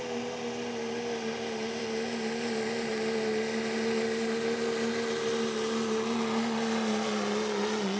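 2012 Dodge Ram's Cummins 6.7 L inline-six turbo-diesel running flat out under full load, pulling a weight-transfer sled. It is a loud, steady drone whose pitch drops a little near the end as the sled's weight drags the truck down.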